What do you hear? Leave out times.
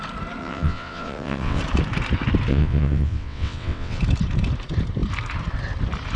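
Downhill mountain bike rolling fast over a rough gravel trail: irregular rattling and thudding from bumps and roots, with wind on the microphone.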